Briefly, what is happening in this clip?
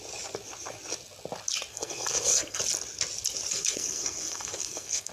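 Close-up wet chewing and lip-smacking of a mouthful of rice and curry, with many irregular sharp smacks, and fingers working the rice against a steel plate.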